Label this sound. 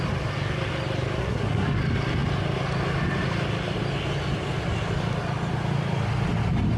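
motorcycle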